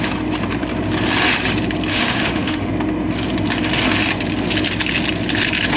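Cardboard and plastic food packaging crinkling and rustling as frozen food boxes and bags are pulled from a freezer and handled, loudest about one and a half seconds in. A steady low hum runs underneath.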